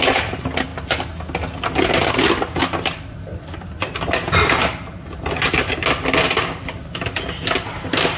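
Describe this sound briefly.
Irregular clicks and scrapes of a wooden spoon working a metal mesh range-hood grease filter in a metal roasting pan of boiling baking-soda water, loosening the grease.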